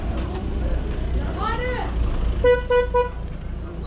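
A vehicle horn sounds three short toots in quick succession a little past halfway, over a steady low rumble of street noise.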